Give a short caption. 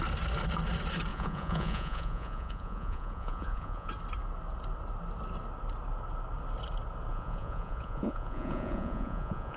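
Underwater sound picked up by a diver's camera on a deep wreck dive: a steady low rumble and hum, with swells of bubbling from the diver's exhaled breath.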